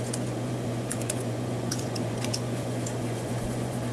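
Typing on a computer keyboard: scattered light key clicks, some in quick groups of two or three, over a steady low hum.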